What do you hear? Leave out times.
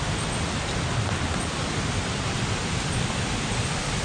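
Waterfall rushing steadily: an even, unbroken hiss of falling water.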